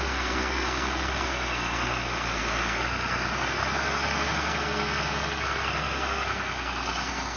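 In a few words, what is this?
loader engine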